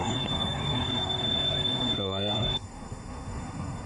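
Fluke 374 clamp meter's continuity beeper sounding one steady high-pitched tone while its probes bridge the black and green leads of an electric motor's winding, the sign of a closed circuit through the winding at about 22.5 ohms. The tone cuts off suddenly about three quarters of the way through.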